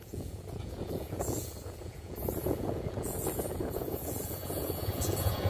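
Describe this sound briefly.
GT22 diesel locomotive running light, approaching and passing close by.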